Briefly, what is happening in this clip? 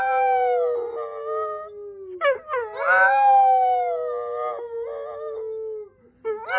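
Dog howling over and over.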